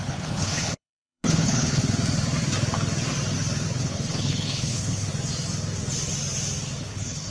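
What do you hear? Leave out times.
A motor vehicle engine running nearby, a steady low rumble.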